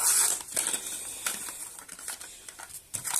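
Perfume packaging handled by hand: cardboard box and wrapping rustling, with scattered light clicks and taps and a few sharper clicks near the end.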